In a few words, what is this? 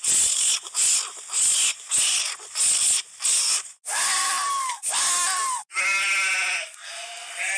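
sheep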